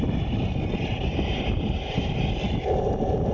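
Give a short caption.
Wind buffeting the microphone, with the whine of 1:16-scale RC tanks' electric drive motors and gearboxes as they work over a steep dirt hill.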